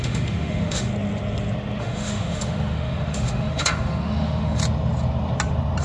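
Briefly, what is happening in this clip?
Steady low mechanical rumble, with irregular sharp clicks and knocks over it.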